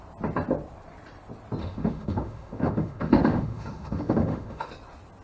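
Irregular knocks, clicks and scrapes as bolts are pushed through a jack plate and a small boat's transom and the plate is shifted by hand, loudest about three seconds in.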